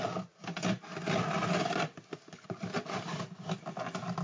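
Scissors cutting and scraping open a cardboard shipping box: a dense run of scratchy crackling with many small clicks.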